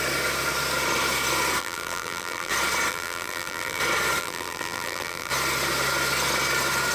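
Truck-mounted borewell drilling rig running steadily, its engine and air compressor driving the drill, with a heavy gush of water and rock slurry blowing up out of the bore around the drill pipe. The water is a strike, found while drilling the bore.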